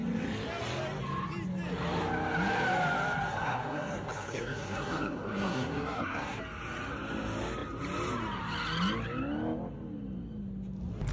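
A car spinning doughnuts: its engine revving up and down hard while the tires squeal against the pavement. The noise dies away near the end.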